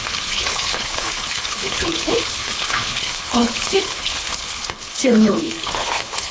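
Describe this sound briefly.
Sliced green chillies and ginger sizzling steadily in hot oil in a clay pot, stirred with a wooden spatula.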